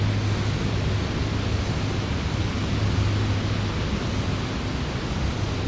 Bluff View, Glencoe, Missouri, USA - Bluff View
Symphony of cicadas, wind blowing through the trees, airplanes and murmurs